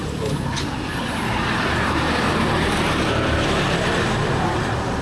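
Road traffic passing alongside: a steady rumble and tyre hiss of vehicles that swells a little around the middle as a vehicle goes by.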